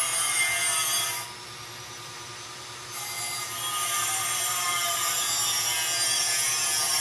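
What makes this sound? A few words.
noise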